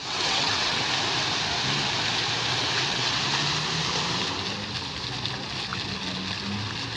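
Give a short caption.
Water jets of a large multi-jet fountain rushing up and splashing back into the basin: a steady, dense rush of falling water.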